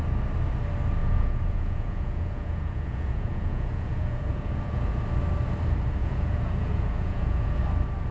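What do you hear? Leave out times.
A boat's engine running steadily under way: a constant low rumble with a steady droning hum, mixed with the noise of wind and water moving past the boat.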